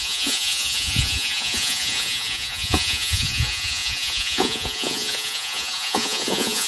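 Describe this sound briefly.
Raw chicken pieces frying in hot corn oil in a wide aluminium pan over a wood fire.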